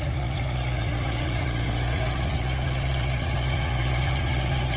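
Kubota MU4501 tractor's 45 hp four-cylinder diesel engine running steadily at low speed.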